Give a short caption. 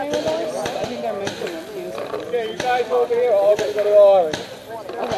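Indistinct, muffled voices of several people talking, with many short clicks and knocks mixed in.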